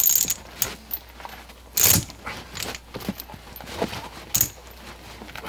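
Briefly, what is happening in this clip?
Heavy steel tyre chains being handled on a forestry machine's wheel: links clinking and jangling in scattered clicks.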